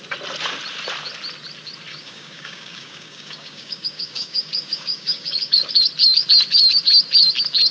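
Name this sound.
bird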